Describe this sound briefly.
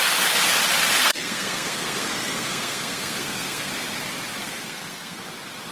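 Water rushing steadily over a dam spillway.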